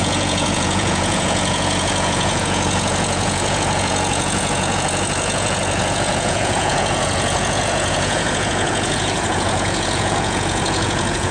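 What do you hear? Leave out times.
Tafe 5900 DI tractor's diesel engine running steadily under load as it pulls a rotary tiller through flooded paddy mud.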